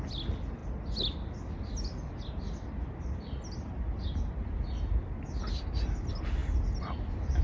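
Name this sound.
bird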